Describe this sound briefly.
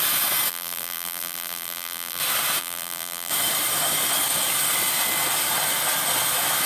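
Band sawmill's blade running and sawing through a rain tree log, a loud steady noise with a high whine.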